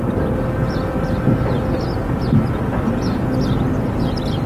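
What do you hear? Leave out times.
Steady low mechanical drone, holding one pitch, with small birds chirping repeatedly over it and a few soft knocks.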